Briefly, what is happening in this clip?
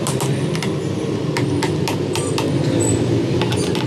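Screwdriver working the bottom-cover screws of a Lenovo ThinkPad E15 Gen 2: scattered small, sharp clicks of the metal tip on the screws and the plastic panel, in several short clusters.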